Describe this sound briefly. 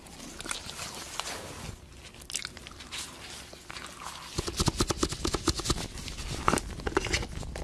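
Cotton candy being bitten and chewed, with crisp crackling bites.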